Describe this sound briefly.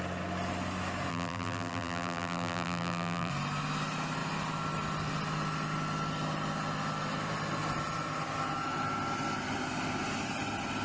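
John Deere 8100 tractor's 7.6-litre six-cylinder turbo diesel running steadily.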